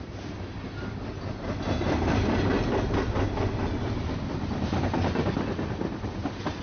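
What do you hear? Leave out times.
Train running on rails.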